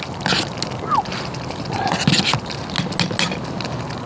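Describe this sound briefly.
A metal spoon stirring and scraping in a metal camping pot over a crackling campfire.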